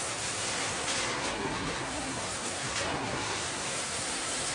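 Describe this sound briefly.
Steady, dense hiss of a row of water spray nozzles showering onto a wire mesh belt.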